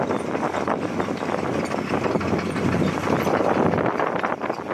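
Heavy earthmoving equipment at work: diesel machinery running with dense, irregular clattering and knocking.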